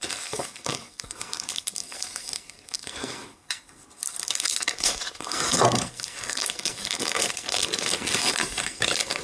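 Plastic packaging crinkling as hands handle the bagged power cable from the box. It is faint and sparse for the first few seconds, then busier and louder from about four seconds in.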